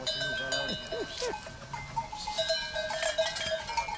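Bells on a flock of sheep clanking and ringing irregularly as the flock moves. A couple of short bleats come about a second in.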